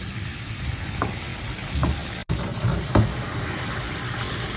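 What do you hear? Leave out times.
A few sharp knocks.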